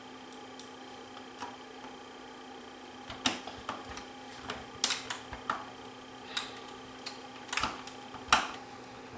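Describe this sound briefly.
Scattered clicks and light knocks of a bare VHS VCR chassis and hand tools being handled on a workbench, over a faint steady hum.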